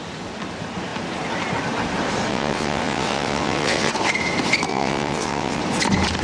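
Stadium crowd murmur under a tennis point on a hard court: from about three and a half seconds in, several sharp racquet-on-ball hits, starting with the serve, with squeaks of shoes on the court among them. The crowd gets louder near the end.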